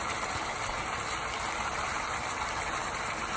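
Chinese cabbage stir-frying in a nonstick wok, with a steady sizzling hiss.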